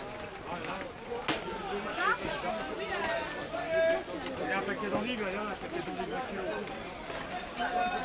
Soundscapes > Urban
250501 104438 FR Downtown market
Downtown market. (take 2) Here we are in an outdoor market located in Nanterre downtown (suburbs of Paris, France). One can hear the atmosphere of the market, with vendors promoting and selling their products (they’re mostly talking in French, but also in their own languages as some of them are from North-African countries), while customers are chatting and buying. In the background, usual noise from market, and almost no noise from the surrounding streets, as the recording has been made during Labour Day. Recorded in May 2025 with a Zoom H5studio (built-in XY microphones). Fade in/out applied in Audacity.
ambience, atmosphere, busy, buyers, buying, chatting, city, crowd, customers, downtown, field-recording, France, French, general-noise, lively, market, Nanterre, outdoor, people, sellers, selling, shouting, soundscape, suburban, talking, town, ubbub, vendors, voices, walla